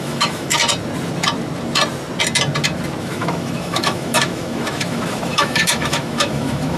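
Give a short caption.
Irregular small metallic clicks and taps as a steel angle-iron extension is fitted onto a clutch motor's lever and fastened with small 1/4-inch bolts and nuts turned by hand.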